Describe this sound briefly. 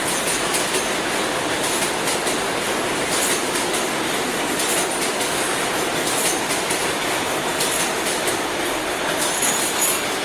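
New York City Subway 7 train of R188 cars (converted R142As) pulling out of an underground station. There is a dense rush of wheel and rail noise.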